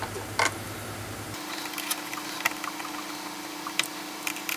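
A few faint clicks and ticks of a screwdriver and a small screw against the 3D-printed parts of a pinball flipper assembly, as the link is fastened on.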